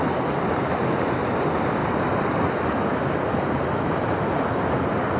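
Fast-flowing river current rushing steadily through white-water rapids.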